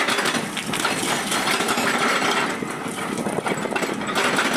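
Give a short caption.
Hydraulic rock breaker on a tracked excavator hammering into a rock face: rapid, steady blows, broken by a few short pauses.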